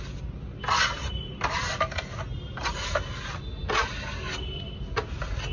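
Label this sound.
trowel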